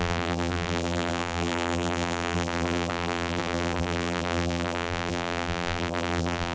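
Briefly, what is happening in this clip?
Steady, even rushing of flowing water, with a few soft low thumps.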